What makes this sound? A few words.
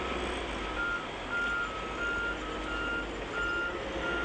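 bulldozer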